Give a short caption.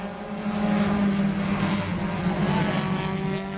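Four-cylinder stock car engines racing in a pack around a short oval, running hard, with their pitch rising and falling as the cars pass and work through the corners.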